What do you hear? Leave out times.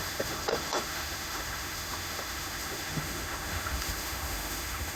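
Spring water trickling steadily.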